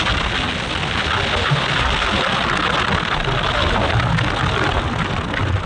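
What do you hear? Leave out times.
Wind buffeting the microphone on a moving motorcycle, a loud rushing noise with road noise underneath.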